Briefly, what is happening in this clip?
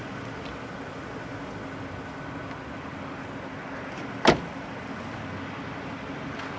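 A steady low hum under even background noise.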